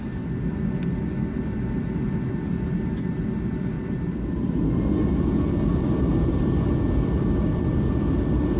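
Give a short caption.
Cabin noise of a Boeing 757-200 taxiing: a steady low rumble of its Pratt & Whitney PW2037 engines and airframe.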